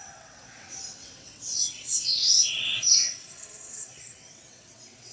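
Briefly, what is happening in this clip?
Wild birds chirping and calling.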